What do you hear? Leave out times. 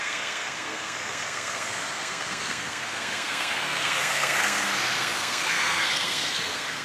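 Road and traffic noise from a moving car.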